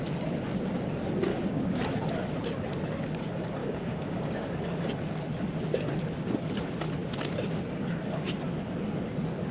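Airport concourse ambience: a steady low hum with indistinct voices in the background and scattered small clicks and knocks.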